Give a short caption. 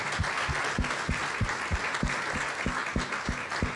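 Audience applauding.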